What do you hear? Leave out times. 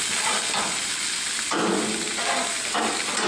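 Sausages, steaks and corn cobs sizzling on a gas grill, with several sharp clacks and scrapes as metal tongs turn the food on the grate.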